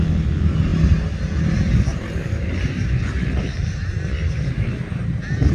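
Motocross dirt bike engine running on the track, its pitch rising and falling as the rider works the throttle.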